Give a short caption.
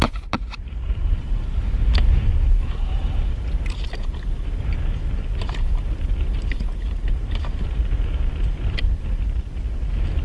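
Wind buffeting the microphone in a steady low rumble, broken by a few sharp knocks and clicks from handling on the kayak's plastic hull.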